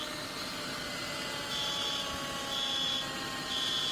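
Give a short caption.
Fire alarm sounding in the temporal-three evacuation pattern.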